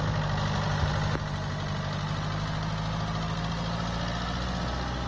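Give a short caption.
Ford 6610 tractor's four-cylinder diesel engine running, with its engine speed rising and holding steady a few times while the front loader is worked and the tractor drives off.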